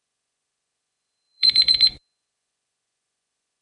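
Countdown timer's alarm beep, four rapid high-pitched beeps in quick succession about one and a half seconds in, signalling that the time to answer is up.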